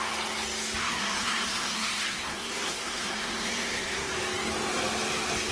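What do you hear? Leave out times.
Pressure washer running, its lance spraying a high-pressure jet of water onto an engine: a loud, steady hiss of spray over the pump's steady hum.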